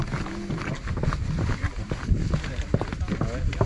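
Footsteps walking down a wooden ramp covered in rubber matting, a run of irregular steps and knocks, with voices talking in the background.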